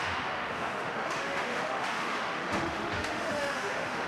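Ice hockey rink din: a steady wash of spectators' voices and skating noise, with a few sharp clacks of sticks and puck along the boards.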